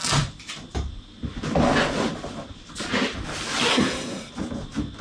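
Handling noise from plywood panels being shifted and laid in place: a sharp knock just after the start, another knock about two seconds in, and a longer sliding scrape with small knocks.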